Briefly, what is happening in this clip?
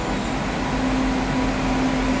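WAG9 electric locomotive drawing into the platform at the head of a passenger train: a steady hum over rolling rail noise that grows gradually louder as the locomotive nears and passes alongside.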